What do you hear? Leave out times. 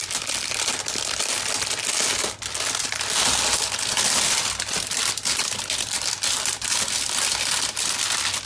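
Plastic packaging crinkling and rustling in irregular spurts as a plastic-wrapped bundle of small bags of diamond-painting drills is handled and unwrapped.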